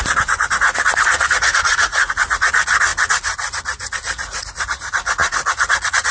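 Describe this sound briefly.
Colored pencil scribbling fast back and forth on paper over a clipboard, shading in a large area.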